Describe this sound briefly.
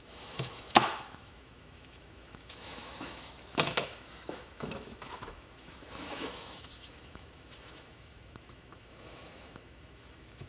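Small sharp metal clicks and scrapes of pliers working the wrist-pin circlip out of a 2010 Yamaha YZ250F piston, scattered and irregular.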